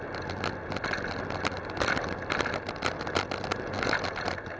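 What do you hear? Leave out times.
Riding noise from a moving bicycle picked up by a handlebar-mounted camera: a steady rushing of wind and tyre noise, with frequent small knocks and rattles from bumps in the road.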